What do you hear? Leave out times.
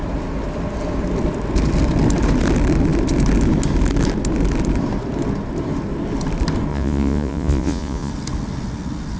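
Steady rumble of a road bicycle's tyres and frame rolling over pavement.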